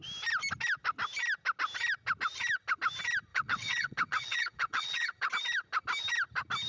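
Grey francolin calling loudly: a rapid, repeated harsh phrase, each starting with a high note and dropping in quick steps, repeated over and over without a break.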